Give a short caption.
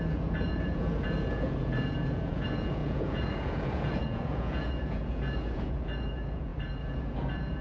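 Freight train passing at close range: diesel locomotive engines rumbling.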